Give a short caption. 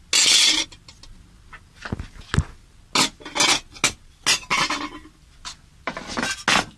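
Thin sheet-metal test plate handled and knocked about.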